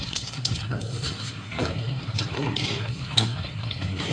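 A wooden spatula stirring and scraping a thick curry in an aluminium kadai: faint, scattered scrapes and clicks over a low steady hum.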